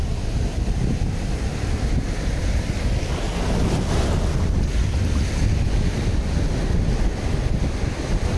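Strong wind buffeting the microphone over the steady wash of sea surf breaking on the shore.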